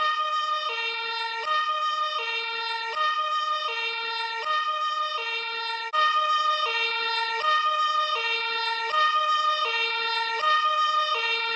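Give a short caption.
Two-tone siren.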